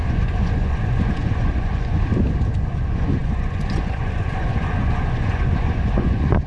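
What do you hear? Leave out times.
Wind buffeting the microphone during a ride: a steady, rumbling rush of noise with no breaks.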